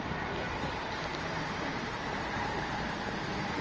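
Steady city road traffic noise, a continuous rush of passing cars.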